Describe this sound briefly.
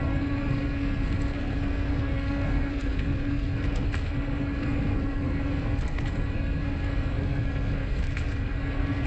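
Wind rushing over a bike-mounted GoPro's microphone while riding along a paved path, a loud, steady rumble with a constant hum running through it and occasional faint ticks.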